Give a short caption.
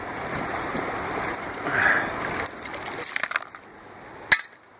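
Water sloshing and gravel rattling in a plastic gold pan being worked in a creek.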